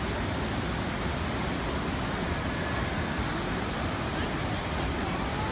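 Steady rush of water sheeting up the slope of a FlowRider wave machine, with faint voices in the background.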